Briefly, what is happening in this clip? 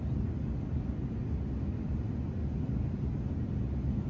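Steady low rumble of an Airbus A330's cabin noise during descent, engine and airflow noise heard from a passenger seat.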